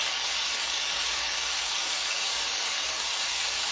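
Shark FlexStyle air styler running with its curling barrel attachment, a steady loud rush of blown air while a lock of hair is wrapped around the barrel.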